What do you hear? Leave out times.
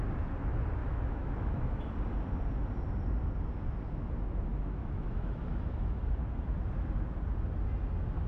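A car driving through city traffic: steady engine and road noise with passing vehicles, and a short car-horn toot late on.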